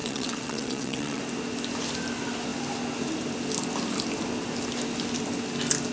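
Hands squishing and kneading milk-soaked bread in a plastic tub, giving soft wet squelches and small clicks over a steady low hum.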